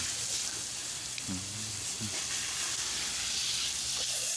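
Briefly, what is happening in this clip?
Garden hose spray nozzle hissing as its jet splashes into a Saint Bernard's mouth while the dog snaps and laps at the water. The hiss fades and comes back several times, with wet splatters and gulping throughout.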